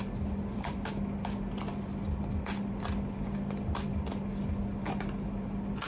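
Tarot deck being shuffled by hand: irregular sharp card clicks and snaps, over a steady low hum.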